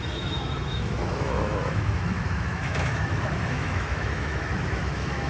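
Steady low rumble of motorbike traffic and engines on a street, with a short faint high tone near the start and a single click about three seconds in.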